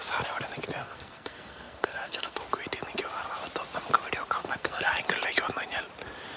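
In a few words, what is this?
whisper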